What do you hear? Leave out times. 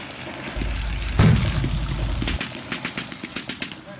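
Re-enacted battle sounds.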